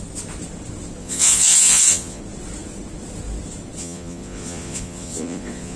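Mostly quiet room tone, with one brief hissing rustle about one and a half seconds in, lasting under a second, and a few faint clicks later.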